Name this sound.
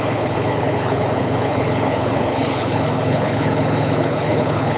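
engine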